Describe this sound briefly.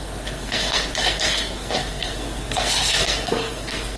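Eating from a paper instant-noodle pot: a metal utensil clicks and scrapes against the cup, with slurping and chewing.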